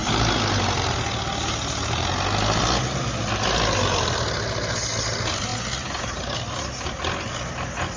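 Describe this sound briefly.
Belarus 510 tractor's diesel engine running under heavy load.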